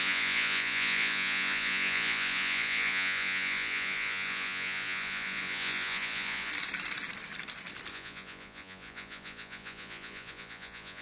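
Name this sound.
Stirling engine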